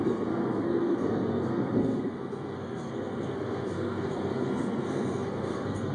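Steady road and engine noise of a car cruising at highway speed, heard from inside the cabin. It turns a little quieter about two seconds in.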